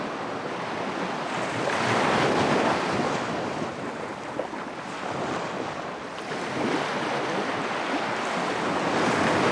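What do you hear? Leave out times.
Ocean surf.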